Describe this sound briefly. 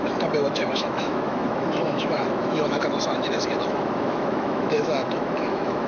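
Steady in-flight cabin noise of a Boeing 777-300ER airliner, an even rush of engines and airflow, with faint voices underneath.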